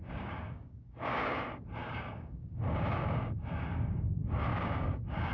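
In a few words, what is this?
breathing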